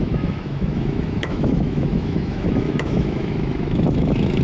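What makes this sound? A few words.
road traffic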